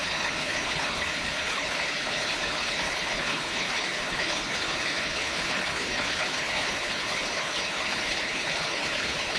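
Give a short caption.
Sawmill machinery running steadily with no cut under way, an even, unbroken mechanical noise.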